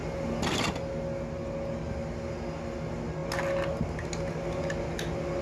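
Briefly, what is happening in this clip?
Plastic Lego Duplo bricks clattering and clicking as they are handled and fitted together.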